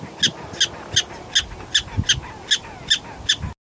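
Prairie dog barking: a run of about ten short, high-pitched calls, roughly three a second, stopping just before the end.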